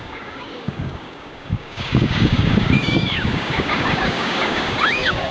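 Sea surf washing onto a sandy beach, the rush of the waves growing louder about one and a half seconds in and staying steady after. A small child's high calls rise over it a couple of times.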